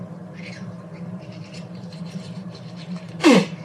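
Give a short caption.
Manual toothbrush scrubbing teeth: a run of short, scratchy brushing strokes over a steady low hum.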